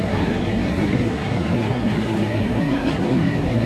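Steady low rumble of a Jetstar Airbus A320 in flight, heard from inside the passenger cabin: engine and airflow noise on approach to landing.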